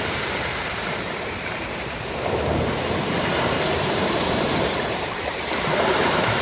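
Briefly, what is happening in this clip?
Small waves breaking and washing up a pebbly beach.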